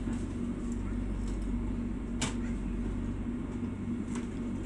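Steady low mechanical hum inside a passenger train coach, with a sharp click about two and a half seconds in and a fainter one near the end.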